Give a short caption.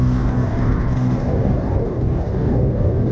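Motorcycle engine running steadily at cruising speed under a heavy rush of wind and road noise.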